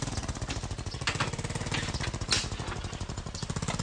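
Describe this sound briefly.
Small motorcycle engine running as it tows a loaded cart along a bumpy dirt track, with scattered knocks and rattles.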